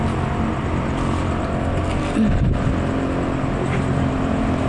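A steady low mechanical hum, like a running engine, with a brief louder low thump about two and a half seconds in.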